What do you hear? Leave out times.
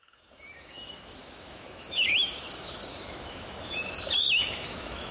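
Woodland ambience fading in.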